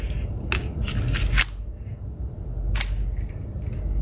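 About four sharp clicks and taps from hands handling the Arduino board and breadboard wiring, two of them louder than the rest, over a steady low hum.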